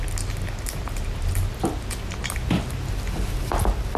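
Kitten eating mushy weaning food, giving faint wet smacking and chewing clicks. Near the end the clicks come quicker, about five a second.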